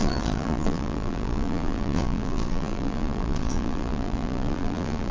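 Tatra T3 tram running along the track, heard from inside the passenger car: a steady rumble of wheels and running gear with a few light clicks and rattles.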